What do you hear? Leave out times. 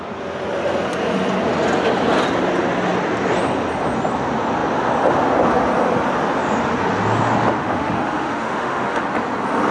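Steady rumbling noise of trains and traffic.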